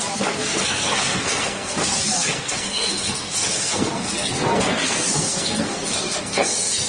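Cimtrix automatic armature slot-insulation inserter running: pneumatic cylinders clacking as armatures are indexed into the inserting head, with repeated short bursts of air hiss.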